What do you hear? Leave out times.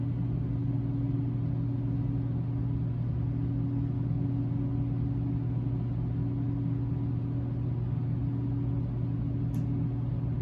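Steady low mechanical hum of a running motor, unchanging throughout.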